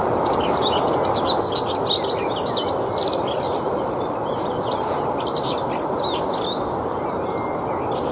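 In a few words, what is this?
birds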